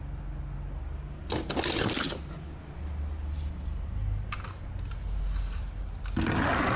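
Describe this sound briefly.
Toy car packaging being opened and handled: five short bursts of rustling, each with sharp clicks, separated by quiet gaps.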